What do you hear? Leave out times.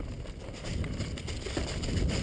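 Downhill mountain bike ridden fast over dirt, rocks and wooden boardwalk: tyres rumbling and the bike rattling, with wind buffeting the camera microphone.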